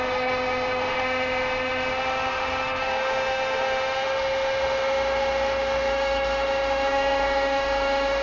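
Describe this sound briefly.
Pentair SuperFlo variable-speed pool pump running at 3000 RPM under load, a steady motor hum with a whine.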